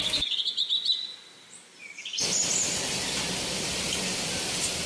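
Birds chirping briefly, then after a short drop-out a steady rush of tap water running into a steel bowl.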